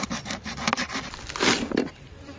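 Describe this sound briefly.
Knife blade scraping along a garfish on a wooden board, in quick rasping strokes.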